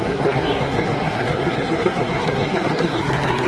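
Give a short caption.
Diesel tractor engine running steadily, with a few faint bird chirps over it.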